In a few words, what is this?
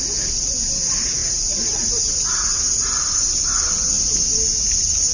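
crow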